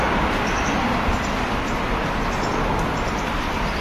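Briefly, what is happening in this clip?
Steady outdoor background noise: an even hiss of distant city sound.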